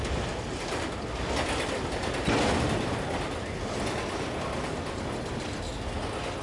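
Freight train of autorack cars rolling past, with steady rumble and rattle from the wheels on the rails and a few knocks. One loud bang about two and a half seconds in.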